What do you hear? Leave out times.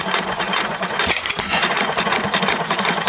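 2 HP Sparta Economy hit-and-miss gas engine running, with a quick steady clatter of clicks from its valve gear and ignitor.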